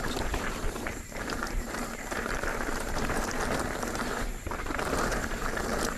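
A steel hardtail mountain bike rolling over loose rock and dry leaves on singletrack: a steady crunching hiss of the tyres, dotted with many small clicks and rattles.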